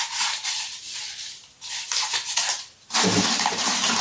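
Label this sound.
cellophane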